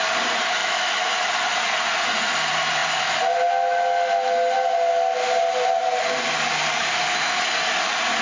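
LNER A4 steam locomotive 60009 'Union of South Africa' letting off steam in a loud, steady hiss. About three and a half seconds in, its chime whistle sounds for about three seconds, several notes together.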